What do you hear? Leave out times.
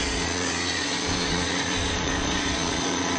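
Electric pressure washer running steadily with a motor hum, driving a foam cannon that sprays car-wash foam with a steady hiss.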